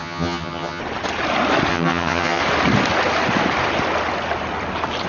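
Waves washing onto a pebbly shore, swelling up through the middle and easing off near the end, with a few light crunches of footsteps on the gravel.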